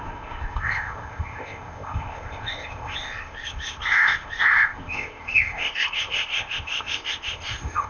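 A crow cawing twice, loud and harsh, about three and a half seconds in. A quick run of high chirps, about six a second, follows.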